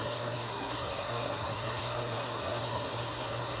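Steady background hum and hiss: a constant low drone with an even noise over it, unchanging throughout.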